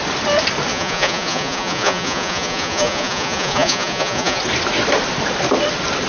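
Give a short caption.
Steady rain falling, with scattered sharp ticks of drops striking.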